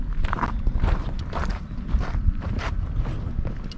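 Footsteps walking on a dry dirt path, a step about every half second, over a low steady rumble.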